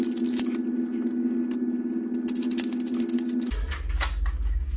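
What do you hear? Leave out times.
Screws being driven with a screwdriver through a plastic Type 2 socket holder into the wall: a run of fine, irregular scratching clicks over a steady hum.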